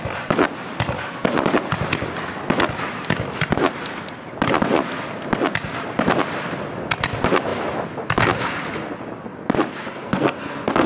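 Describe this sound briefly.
A barrage of aerial fireworks launched from the ground, firing and bursting in rapid succession.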